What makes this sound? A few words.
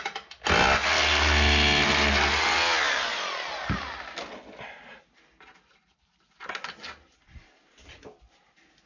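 power drill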